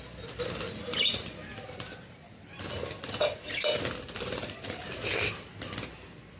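Wire birdcage clinking and rattling as a hand works inside it fixing a clay nest pot to the bars, with budgies fluttering inside; a handful of sharp metallic clinks, the loudest about five and a half seconds in.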